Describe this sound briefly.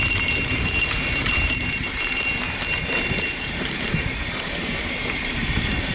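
Mountain bike rolling over a dirt trail: the bike rattles and knocks over bumps, with wind rumble on the microphone. A steady high ringing buzz sounds through most of it, of the kind a rear freehub makes while coasting.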